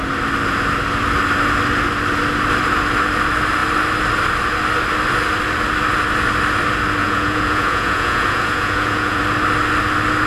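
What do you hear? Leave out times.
Suzuki DRZ400SM's single-cylinder four-stroke engine running at a steady cruising speed under loud wind rush on a helmet-mounted microphone.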